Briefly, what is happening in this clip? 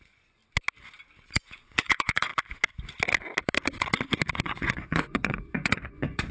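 Handling noise of a camera being set into a dishwasher's wire rack: a few sharp knocks.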